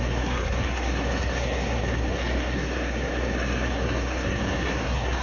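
KCP 24ZX 100 truck-mounted concrete boom pump running steadily while pumping concrete, with a few faint knocks over its low, even machine sound; running smooth.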